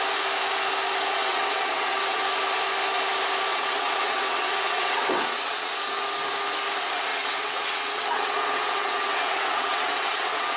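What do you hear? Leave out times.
Shop vacuum running steadily, its hose and brush-tipped wand sucking steel chips off a CNC mill's table and vise. It is a constant, even hiss with a steady hum.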